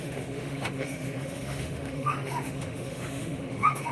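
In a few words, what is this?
pet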